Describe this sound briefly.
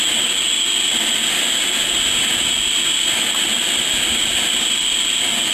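Steam locomotive standing with a steady hiss of escaping steam.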